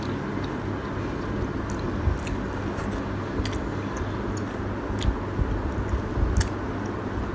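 Mouth sounds of a person eating thick udon noodles in pork-bone broth: chewing with scattered small wet clicks as noodles are drawn into the mouth.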